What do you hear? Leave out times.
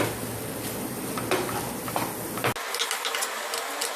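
A flat spatula scrapes and taps against a nonstick frying pan as cooked rice and green peas are stirred and mixed.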